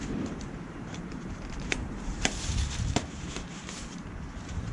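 Rustling of a thin silicone-coated nylon tent fly being handled, with a few sharp clicks of its fittings about two to three seconds in.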